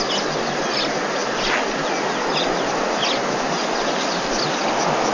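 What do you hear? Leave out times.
Outdoor waterhole ambience through a webcam microphone.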